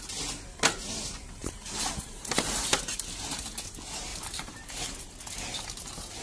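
Scattered light clicks and rattles over a faint high hiss, irregular and spread throughout.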